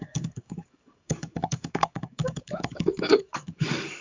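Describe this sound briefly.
Typing on a computer keyboard.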